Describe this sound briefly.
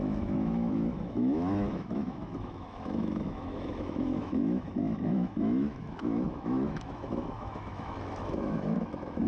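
Dirt bike engine revving hard and falling back again and again as the throttle is opened and closed, its pitch sweeping up through each burst.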